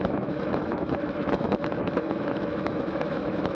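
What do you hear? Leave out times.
Road bicycle rolling at about 22 mph, heard through a camera mounted on the bike: a steady hum of tyre and wind noise with a constant low drone, and rapid, irregular clicks and rattles from the bike and road surface.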